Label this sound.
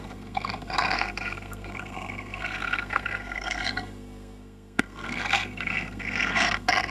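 cardboard box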